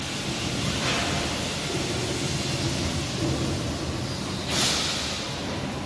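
Linear seam welding machine running with a steady, rough mechanical rumble, with a brief burst of hiss about five seconds in.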